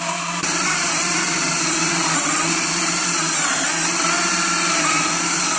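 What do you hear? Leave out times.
DeWalt DCD777 20V brushless cordless drill running at high speed, driving a dull hole saw into wood. The motor's whine wavers steadily as it labours to cut.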